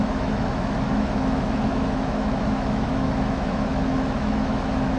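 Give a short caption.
Steady drone of the moored survey ship Koyo (HL12)'s machinery running as she readies to leave port: a low hum with a few steady tones over an even rushing noise.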